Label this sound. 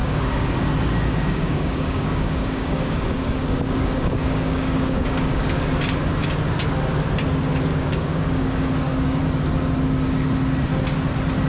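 aircraft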